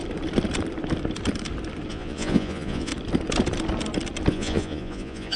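Electric bike's hub motor humming steadily under pedal assist, with clicks and rattles from the bike bumping over a rough sand trail. Near the end a bicycle bell rings once, a clear high ding that keeps ringing, to warn a walker ahead.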